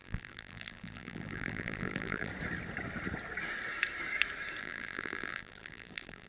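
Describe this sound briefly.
Scuba diver breathing through a regulator underwater: a hissing inhale through the demand valve alternating with a burst of bubbling exhaled air, about four slow breaths.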